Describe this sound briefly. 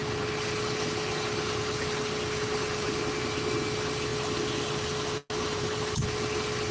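Flatbed tow truck idling close by.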